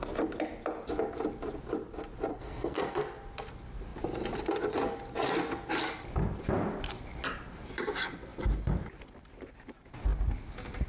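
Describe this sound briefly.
Handling clatter from the metal chassis of a Ubiquiti Dream Machine Pro as it is taken apart on a wooden table: scattered clicks, scrapes and rubbing of metal parts.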